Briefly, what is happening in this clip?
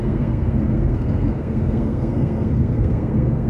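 Car interior driving noise: a steady low rumble of engine and tyres on the road, heard from inside the cabin, with the engine hum shifting slightly as the car speeds up and slows.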